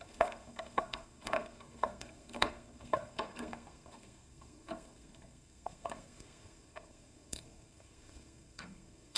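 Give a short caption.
Irregular small metal clicks and ticks from a hex driver and the bolts and grub screws of a DRO display-arm bracket being fitted and tightened against the lathe's sheet-metal tray.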